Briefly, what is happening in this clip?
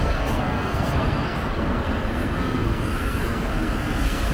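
City street traffic: cars passing on the road, a steady low rumble of engines and tyres.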